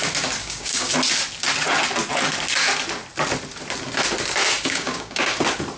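Inflated 260 latex modelling balloons squeaking and rubbing against each other as they are twisted together, in a repeated series of sharp squeaks and rubs.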